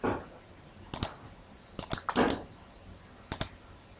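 Computer mouse and keyboard clicks: a few sharp clicks in small groups, about a second apart, with soft faint noises between them.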